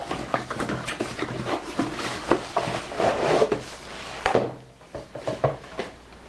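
Cardboard headset box being opened and handled: the lid and inner packaging are pulled out, with rustling, scraping and scattered clicks and taps.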